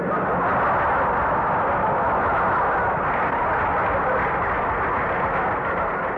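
Studio audience laughing and applauding in a big, sustained burst that starts suddenly and holds steady for several seconds, easing off slightly near the end. It is heard through an old broadcast recording with a narrow, muffled top end.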